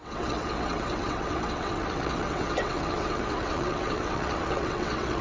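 A vehicle engine idling steadily, with one sharp click a little under halfway through.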